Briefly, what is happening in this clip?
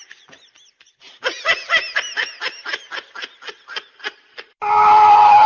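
High-pitched giggling laughter in quick short pulses.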